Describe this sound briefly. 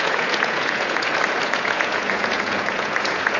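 Audience applauding steadily, many hands clapping at once, with single sharper claps standing out.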